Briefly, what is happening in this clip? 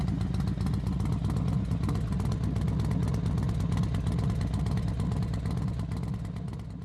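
A motorcycle engine starting: a few brief clicks of cranking.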